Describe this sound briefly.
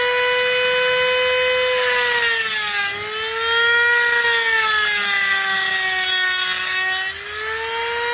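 Handheld rotary tool with a small cutoff disc cutting through a metal ring worn on a swollen finger, giving a high steady whine.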